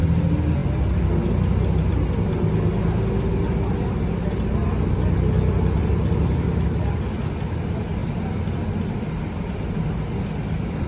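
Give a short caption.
Inside the cabin of a BCI Citirider bus.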